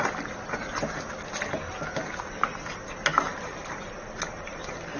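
A handful of light, scattered taps and clicks on a metal cooking pot, some with a short metallic ring, over a faint steady background, as spices and ingredients go into a pot of simmering chicken roast.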